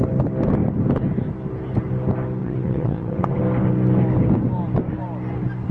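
A steady engine drone holding one even pitch, with a few sharp knocks and voices over it.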